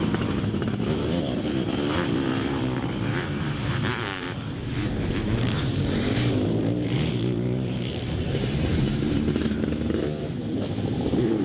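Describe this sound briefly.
Sidecarcross racing outfits' motorcycle engines revving on a dirt track, pitch rising and falling as they accelerate, shift and pass.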